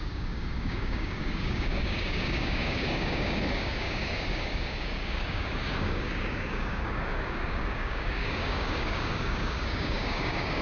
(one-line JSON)
{"title": "旗津區振興里, Kaoshiung City - Sound of the waves", "date": "2014-05-14 14:35:00", "description": "In the beach, Sound of the waves", "latitude": "22.61", "longitude": "120.27", "altitude": "1", "timezone": "Asia/Taipei"}